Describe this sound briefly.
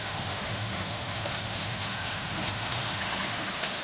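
A poori deep-frying in very hot oil.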